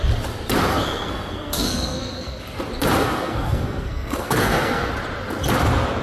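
Squash rally: the ball is struck hard by rackets and slams off the court walls, five sharp smacks about a second and a bit apart, each echoing in the hall, with brief high squeaks in between.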